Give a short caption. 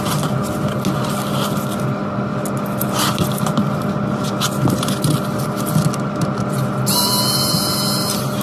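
Scattered small clicks and taps of tweezers and gloved fingers on the parts of an opened Huawei Mate 30 Pro phone, over a steady low hum.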